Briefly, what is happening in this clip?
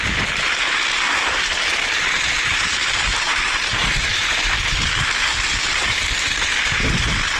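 Bicycle tyres hissing and crackling over snow and ice while riding, with wind buffeting the microphone in irregular low gusts.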